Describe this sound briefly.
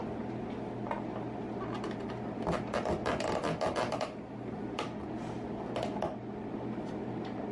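Clear plastic parts of a pet water fountain clicking and knocking as they are fitted together.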